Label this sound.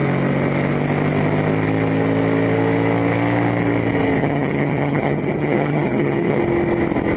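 race car engine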